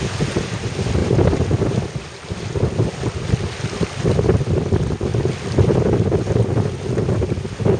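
Wind buffeting the microphone over the rushing and splashing of water along a sailing yacht's hull as it sails.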